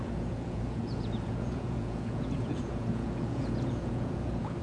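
Steady low hum of outdoor background noise, with faint, short bird chirps scattered through it.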